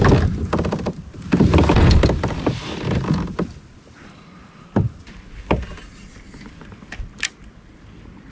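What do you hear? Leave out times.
Fishing gear being handled aboard a kayak: irregular thunks, knocks and rattles.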